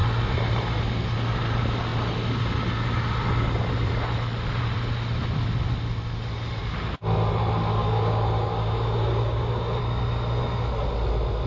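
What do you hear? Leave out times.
Yamaha MT-09's three-cylinder engine running steadily while riding along at an even pace, with road noise.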